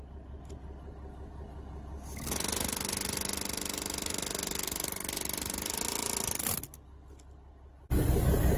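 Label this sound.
truck engine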